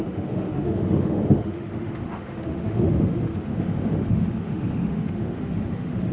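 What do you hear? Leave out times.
A long peal of thunder.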